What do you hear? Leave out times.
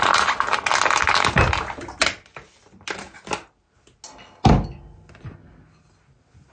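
Packaging being torn open and crinkled, with irregular rustles and clicks over most of the stretch.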